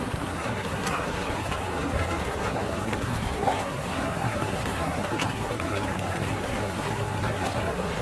Ponte Luís I, Portugal Mapa Sonoro do Rio Douro Luis I bridge, Portugal Douro River Sound Map